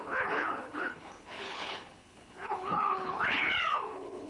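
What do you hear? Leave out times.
Cat yowling at a dog in about three long, wavering calls.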